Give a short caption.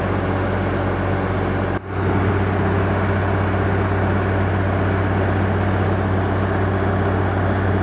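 Truck-mounted water-well drilling rig running.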